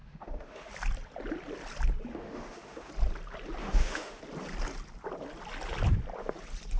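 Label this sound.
footsteps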